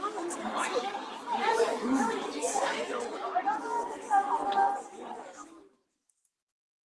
AF Crowd Suprised Murmur 1
a crowd reacting to a suprise
crowd, murmur, surprise, whisper